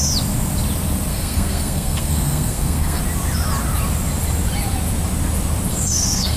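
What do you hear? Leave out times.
Tropical forest ambience.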